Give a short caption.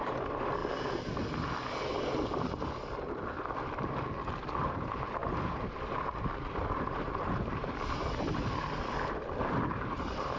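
Trek Farley 9.6 fatbike ridden over a dirt forest singletrack, heard from a camera on the bike or rider: a steady noisy rumble of the knobby fat tyres on the trail and wind across the microphone, with frequent small knocks and rattles from the bike over bumps.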